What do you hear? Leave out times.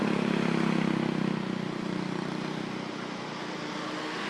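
Large diesel tour buses driving up and past through a sharp hairpin, engines working hard under load.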